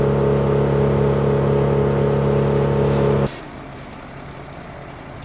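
A machine engine running loud and steady at a constant speed, cutting off abruptly a little under three and a half seconds in. A fainter, steady engine hum follows.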